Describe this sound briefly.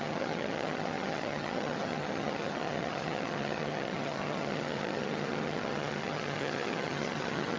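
Steady machinery noise from a factory production line: an even hiss with a faint low hum, unchanging throughout.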